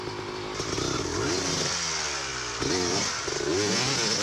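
Two-stroke dirt bike engine revved hard in repeated bursts, its pitch rising and falling over and over, as the rear tyre spins on loose dirt and rock during a climb.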